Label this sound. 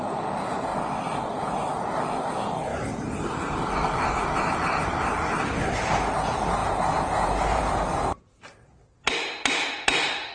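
hammer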